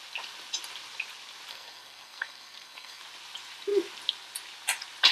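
Coconut shrimp frying in oil in a pan, a quiet crackle with scattered small pops and a couple of sharper clicks about five seconds in.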